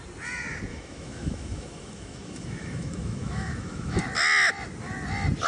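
Crows cawing, a series of short harsh calls that come faster and louder toward the end, the loudest about four and a half seconds in.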